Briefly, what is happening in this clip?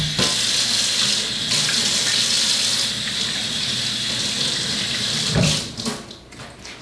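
Kitchen faucet running into a sink.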